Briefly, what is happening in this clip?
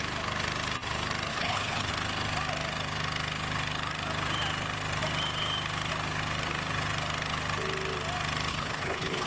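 Emergency vehicle siren wailing: it holds, falls, climbs back, holds again.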